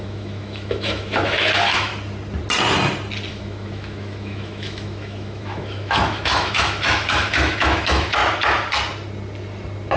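Kitchen knife cutting red peppers on a wooden chopping board: a few scattered slices and knocks at first, then a quick, even run of about a dozen chops, roughly four a second, and one last chop near the end.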